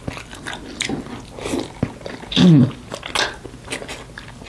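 Close-miked mouth sounds of a person eating sauce-covered rotisserie chicken off the bone: wet bites, chewing and lip smacks in scattered sharp clicks. A brief hummed sound falling in pitch comes a little past halfway.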